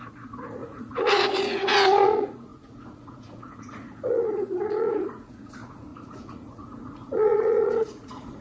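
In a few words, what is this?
cat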